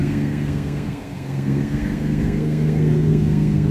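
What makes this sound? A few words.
engine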